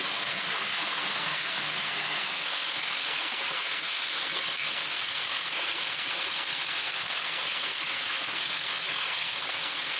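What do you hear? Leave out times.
Water running over rocks in a shallow forest stream and falling in a small waterfall.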